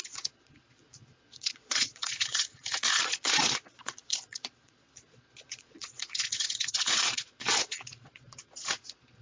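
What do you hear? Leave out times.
Trading cards and their packaging handled by hand.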